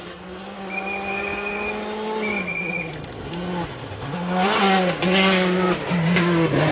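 Rally car approaching at speed and growing louder. As it comes close, its engine note drops and climbs again several times as the driver shifts and lifts for the corner.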